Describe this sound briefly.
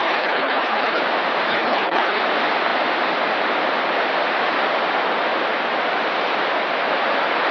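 Steady rushing of water, an even hiss without separate wave breaks or other distinct sounds.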